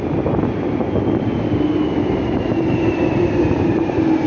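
London Underground train running along the platform: a steady rumble and hum with a thin high whine that falls slowly in pitch, echoing in the tiled station.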